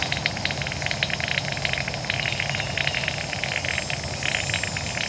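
MV7400 hand-pump vacuum fluid evacuator drawing warm engine oil out through its tube from the generator's drain hose, with a faint, irregular crackling and bubbling as oil and air are pulled into the canister.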